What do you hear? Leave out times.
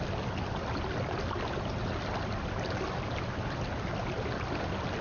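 Waterfall: water falling and splashing steadily, a continuous rushing with no breaks.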